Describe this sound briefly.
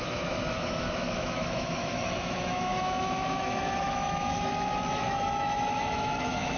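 Helicopter on the ground with its engines running up.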